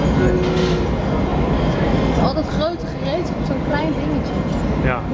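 Gas-fired glory hole (a glassblower's reheating furnace) running with a steady, loud rush of burner noise while a gather of glass on a blowpipe is reheated in its opening.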